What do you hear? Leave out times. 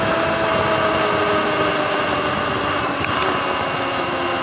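Sur-Ron electric dirt bike's motor and drivetrain whining steadily while cruising along a street.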